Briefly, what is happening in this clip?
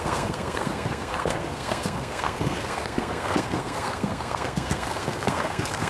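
Footsteps of people walking over dry fallen leaves: a steady run of faint, irregular steps.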